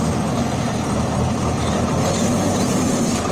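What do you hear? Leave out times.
Loaded REO 6x6 army truck crawling over a rocky track: engine and drivetrain running under load, with tyres grinding over stones and the chassis clattering.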